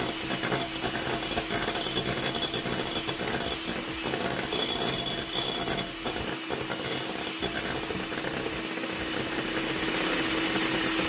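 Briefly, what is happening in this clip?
Electric hand mixer running steadily, its twin wire beaters whisking a runny egg-and-sugar mixture in a glass bowl.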